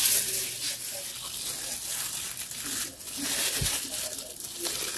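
Water heating in a steel stockpot, faintly hissing and crackling as it nears a simmer, with a soft low thump a little before four seconds in as balls of meat paste go into the water.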